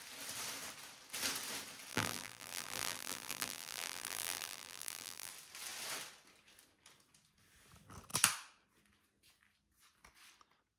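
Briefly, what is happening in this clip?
A PC case and its packaging being handled.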